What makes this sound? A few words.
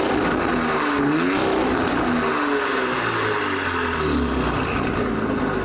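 car exhaust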